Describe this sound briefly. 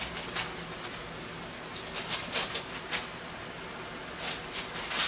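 Thin Bible pages being leafed through, short papery flicks and rustles coming in clusters, over a steady hiss.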